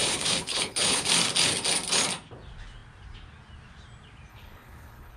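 Cordless drill/driver running in short trigger pulses, driving a taillight mounting screw snug, then cutting off abruptly about two and a half seconds in. After that only a faint low outdoor rumble remains.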